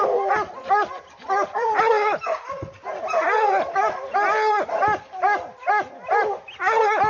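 Several bear hounds barking treed, a fast run of short, overlapping barks: the sign that the dogs have the bear up the tree.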